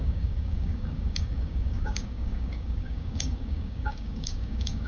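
Five short, sharp clicks from the brass core of a Master Lock Pro Series padlock as its plug is pushed out of the cylinder with a follower rod, metal parts knocking together.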